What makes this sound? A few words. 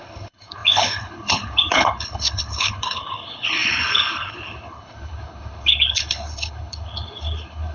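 kitchen utensils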